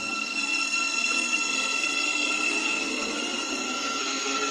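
Thameslink Class 700 electric multiple unit pulling out of the platform, a steady high electric whine from its traction equipment. A lower tone begins to rise in pitch near the end as the train gathers speed.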